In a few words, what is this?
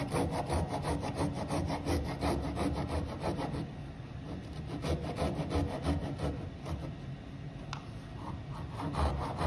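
handsaw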